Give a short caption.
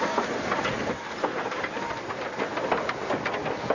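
Steam locomotive and its tender rolling slowly past at trackside: wheels clicking over the rails.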